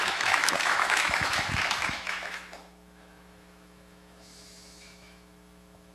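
Audience applauding, dying away about two and a half seconds in, with a few low thumps near its end. Then only a steady low electrical hum in the hall.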